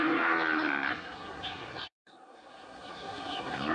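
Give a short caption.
Cape buffalo calling.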